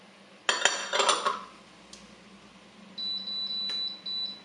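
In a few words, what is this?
frying pan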